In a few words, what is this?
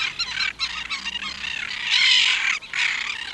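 bird flock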